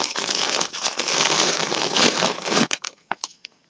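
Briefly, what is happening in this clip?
Clear plastic wrapping around a pack of yarn skeins crinkling and crackling as it is handled and opened, in long loud stretches broken by short pauses.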